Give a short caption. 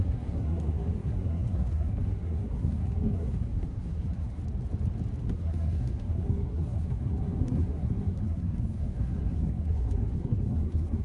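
Steady low rumble of road and tyre noise inside a car cabin at motorway speed on a wet road.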